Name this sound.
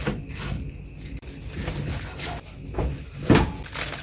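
aluminium foil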